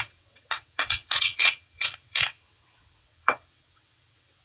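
Metal cutlery clinking against a glass mixing bowl while gram flour is knocked and scraped into it: a quick run of about eight sharp clinks in the first couple of seconds, then two single taps further apart.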